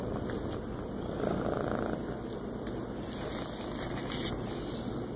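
Long-haired tabby cat purring steadily while being stroked, heard close up. A short, louder rustle comes about a second in, and a small click comes near the end.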